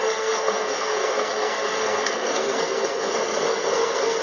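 Hand-held immersion blender running steadily, its motor holding one pitch as it purées a thick onion and cream sauce in a steel pot.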